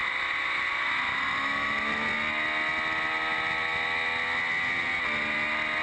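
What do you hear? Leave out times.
Triumph Daytona 675's three-cylinder engine running hard on track, its pitch rising and falling through gear changes.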